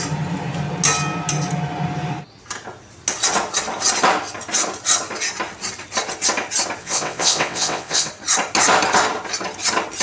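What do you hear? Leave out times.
Metal spatula scraping and clacking against a metal kadai as thick masala paste with mashed potato is stirred and fried, with many irregular scrapes and knocks.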